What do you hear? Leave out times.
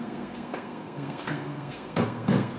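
A few small clicks and two sharp knocks.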